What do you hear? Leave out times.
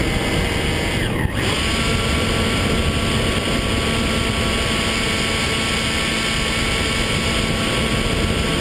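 Electric motor and propeller of a foam FPV radio-controlled plane whining steadily, with wind rushing over the onboard camera.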